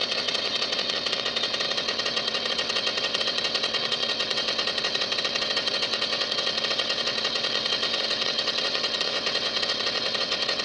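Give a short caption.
Stella moped engine idling steadily at roughly 2,100–2,800 rpm.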